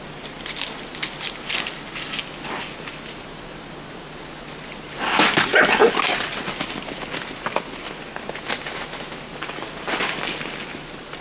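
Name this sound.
rustling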